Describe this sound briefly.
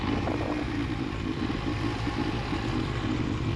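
ATV engine running steadily, loud and close to the microphone.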